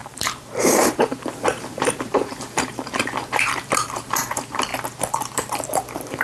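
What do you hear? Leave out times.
Close-miked eating sounds of a person chewing chewy tteokbokki rice cakes in sauce with melted cheese.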